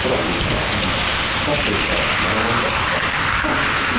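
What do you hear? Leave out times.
HO-scale model trains rolling on KATO Unitrack close to the microphone: a steady rushing noise of metal wheels on rail and small motors that swells and eases several times as the cars pass.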